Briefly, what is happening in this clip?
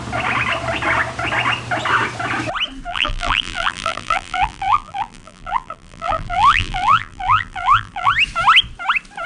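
Several guinea pigs wheeking.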